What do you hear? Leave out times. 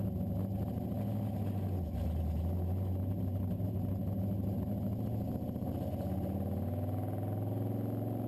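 Blueprint Engines 540 cubic-inch big-block Chevy V8 idling loudly, heard from beneath the truck close to the exhaust.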